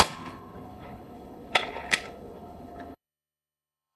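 A single shot from a .177 break-barrel spring-piston air rifle, a sharp crack just after the start with a brief ring after it. Two further sharp clicks follow about two seconds in.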